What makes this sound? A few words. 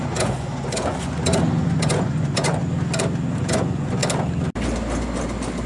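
cab tilt pump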